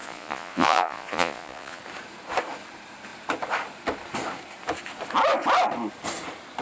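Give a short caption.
Eleven-week-old Newfoundland puppy barking inside his crate, angry after a bath. His barks come in several bursts, mixed with repeated knocks and bangs as he slams around in the crate.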